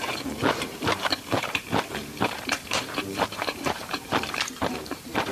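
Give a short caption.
Close-up chewing of a mouthful of stir-fried instant noodles with vegetables.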